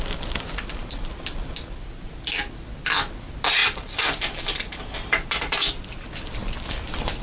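Protective plastic film being peeled off a motherboard heatsink: a run of short crackling rips, loudest between about two and five and a half seconds in, with light scratching and handling before and after.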